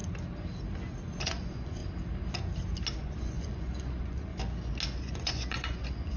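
Light metallic clicks and clinks of flat metal poodle wind-chime cut-outs, fine wire and a small metal tube being handled. The clicks come irregularly, about ten in all, with the sharpest a little past a second in.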